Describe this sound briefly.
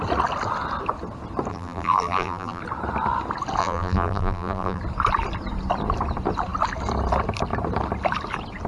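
Kayak paddle working through river water: irregular splashes and drips from the blade.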